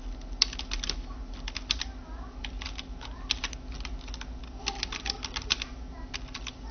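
Computer keyboard being typed on, short irregular runs of key clicks, over a steady low hum.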